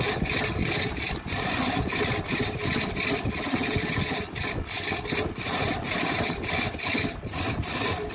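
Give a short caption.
Wood being scraped by an abrasive hand tool such as a rasp or file.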